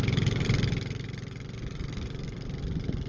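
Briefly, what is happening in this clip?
A motor engine running steadily at a constant pitch.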